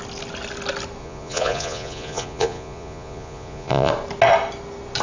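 Blended green juice poured from a blender cup into a bowl, a faint splashing pour. About four seconds in come two loud knocks of the cup, half a second apart.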